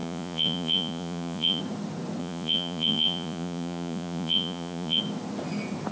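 Geiger counter survey meter with a pancake probe, chirping once for each detected count: about eight short, high chirps at uneven, random intervals, a low count rate.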